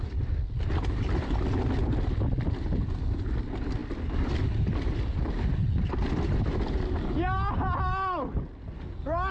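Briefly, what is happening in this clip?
Mountain bike descending a rough dirt trail at speed, heard from a chest-mounted camera: a steady rush of wind on the microphone over the rumble of tyres on dirt and frequent knocks and rattles from the bike over bumps.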